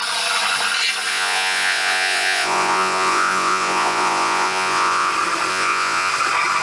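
Cordless reciprocating saw running steadily as its blade cuts through the steel upper frame rail of a Dodge Ram at the sectioning line. The sound changes character about two and a half seconds in and stops near the end as the cut finishes.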